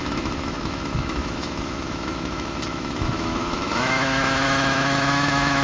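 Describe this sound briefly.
Align T-Rex 90-class radio-controlled helicopter's nitro glow engine running rough at idle.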